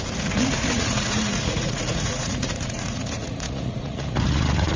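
Pyrotechnic spark fountains hissing steadily. About four and a half seconds in, a loud blast lasting under a second.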